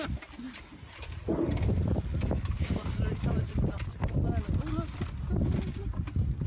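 A litter of piglets feeding at a metal trough: short grunts and squeals over a dense bustle of snuffling and trampling, with sharp knocks against the trough. The loudest knock comes a little before four and a half seconds in.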